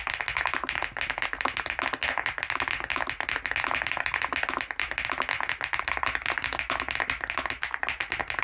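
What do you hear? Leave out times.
Continuous fast typing on an MCHOSE GX87 tenkeyless mechanical keyboard fitted with 80Retros x HMX FJ400 switches: a dense, even stream of key clacks.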